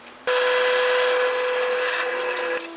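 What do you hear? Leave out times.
Angle grinder with a cut-off disc slicing through a steel flat bar, its whine wavering as the disc bites.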